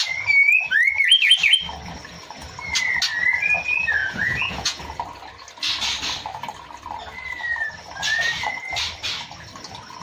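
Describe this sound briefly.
Female white-rumped shama calling to the male.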